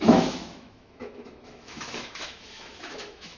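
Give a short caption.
Plastic carry bags and grocery packets rustling and crinkling as they are handled and unpacked.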